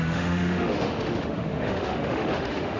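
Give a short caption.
Several motocross dirt bikes racing on a dirt track, their engines revving up and down through turns and jumps, the pitch rising and falling as the bikes accelerate and back off.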